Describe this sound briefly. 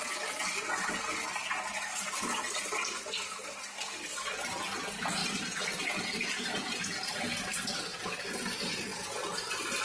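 Water splashing and churning steadily at the surface of a pond crowded with fish, with many small splashes.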